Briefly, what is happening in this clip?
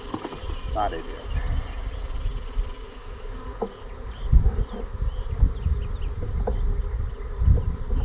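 A swarm of honeybees buzzing around an open hive as bees are shaken out of a wooden hive box into the hive body below. The buzz sits over a low rumble that rises and falls, with a few knocks from the box.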